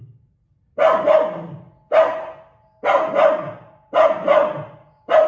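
Dog barking hard and repeatedly at a snake, mostly in quick double barks, after a low growl that fades out at the start.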